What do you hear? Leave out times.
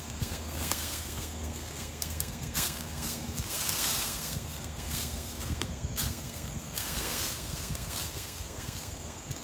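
Boots scraping and kicking dry leaf litter across the forest floor in irregular swishes, with shuffling footsteps, as the ground is cleared for a shelter spot.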